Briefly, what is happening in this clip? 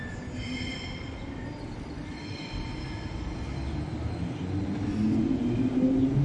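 Berlin S-Bahn class 485 electric multiple unit pulling away from a platform, its traction motors whining and rising steadily in pitch as it speeds up and gets louder.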